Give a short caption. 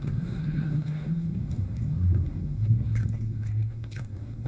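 A person chewing and biting a noodle-and-meat dish close to the microphone, with scattered clicks of a plastic fork against a paper plate.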